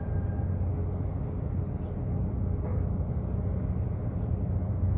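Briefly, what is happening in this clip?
Steady low engine drone with a deep hum that does not rise or fall.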